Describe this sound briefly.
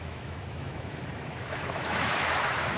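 Small ocean waves breaking and washing up a dark pebble beach.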